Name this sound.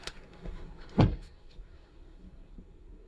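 handling noise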